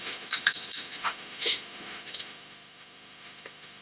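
Steel-tip darts pulled out of a bristle dartboard and clicking against each other in the hand: a quick run of light, sharp clicks over the first two seconds or so.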